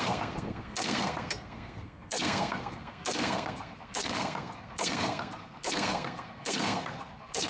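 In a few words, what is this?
rifle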